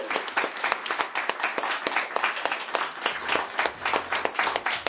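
A small group of people applauding: many quick hand claps overlapping without a pause.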